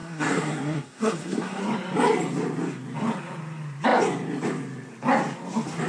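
Two poodles growling continuously as they tug a blanket between them in play, with a few sharper, louder outbursts, the loudest about three and a half and five seconds in.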